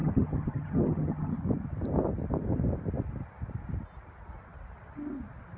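Wind buffeting the phone's microphone in gusts: a low, uneven rumble that eases off about two-thirds of the way through.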